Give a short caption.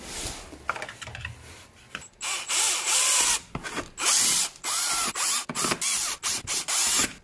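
Hand-tool work in irregular bursts.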